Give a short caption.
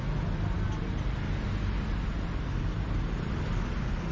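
City street traffic: cars and vans passing in a steady rumble of engines and tyres.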